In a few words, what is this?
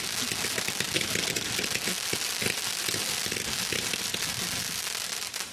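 fireworks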